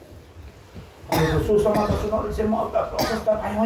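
A man speaking, starting about a second in after a short pause.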